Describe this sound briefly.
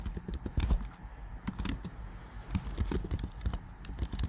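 Typing on a computer keyboard: quick, irregular keystroke clicks.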